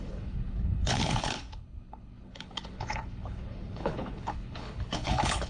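Tools and metal parts being handled during reassembly. Rapid clicking and rattling comes in two bursts, the louder about half a second in and another near the end, with scattered single clicks between.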